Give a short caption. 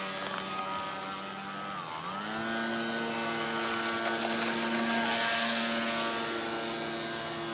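Radio-controlled model airboat's motor and air propeller running steadily with a humming tone.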